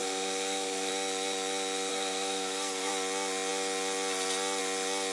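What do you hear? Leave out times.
Forest Master FM6DD-MUL petrol chipper-shredder running steadily at full speed, its small petrol engine droning along with the whirr of the cutting rotor. Now and then the pitch briefly dips and wavers as green garden waste is fed in and shredded under load.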